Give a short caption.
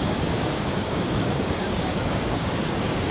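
A waterfall's falling water making a loud, steady rushing noise that stays even throughout.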